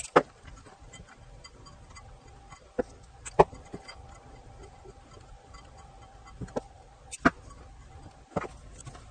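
Scattered light clicks and taps, about ten of them at irregular spacing, from handling a subwoofer's metal amplifier plate and its circuit board, over a faint steady thin tone.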